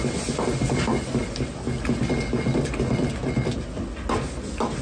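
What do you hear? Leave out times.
A metal ladle stirring and knocking against a steel wok of simmering meat sauce.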